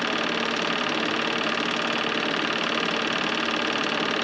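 Film projector running steadily, its mechanism clattering at a fast, even rate.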